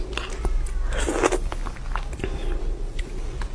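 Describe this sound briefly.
Close-up mouth eating sounds as marrow is scooped from braised marrow bones: many small wet clicks and smacks.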